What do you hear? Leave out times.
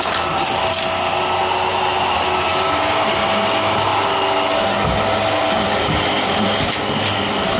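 Hart upright vacuum cleaner running steadily while being pushed over the floor, with scattered sharp clicks and rattles as debris is sucked up through it.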